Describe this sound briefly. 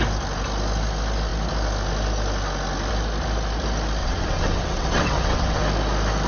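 Komatsu D37P-5 crawler dozer's diesel engine running steadily as the machine tracks forward, with a few sharp knocks along the way.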